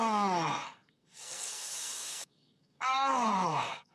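A voice makes two long sounds that slide steeply down in pitch, one at the start and one about three seconds in, with a breathy exhale between them.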